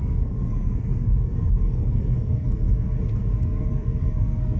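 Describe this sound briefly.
Car driving slowly along a lane, heard from inside the cabin: a steady low rumble of engine and tyres on the road.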